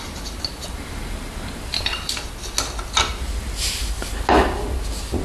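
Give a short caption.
Scattered sharp plastic clicks and snaps from handling a wristwatch and its clear plastic display holder.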